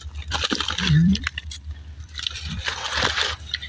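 A woman's voice murmuring briefly, between short rustling sounds and small clicks.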